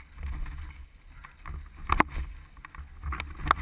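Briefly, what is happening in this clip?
Mountain bike descending a rocky dirt trail, heard from a camera on the bike or rider: wind buffeting the microphone, a rough rush of tyres on dirt and stones, and scattered sharp knocks and rattles as the bike hits rocks.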